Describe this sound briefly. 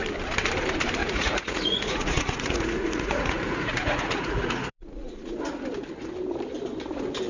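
Mookee pigeons cooing in a loft cage: a continuous wavering chorus of low coos.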